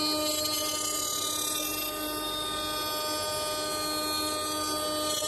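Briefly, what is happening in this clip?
CNC router spindle running at steady speed with a constant whine, its cutter carving a wooden bust turning on the rotary axis, with the rough hiss of the wood being cut.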